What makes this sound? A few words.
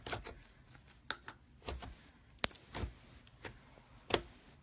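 slime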